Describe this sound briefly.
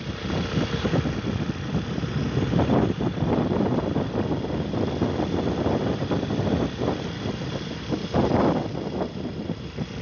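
Small motorcycle running while being ridden, its engine mixed with wind rushing and buffeting over the phone's microphone.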